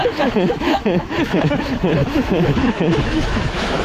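People talking, with voices close together through most of the stretch. Near the end the talk drops away to a steady rushing noise with a low rumble.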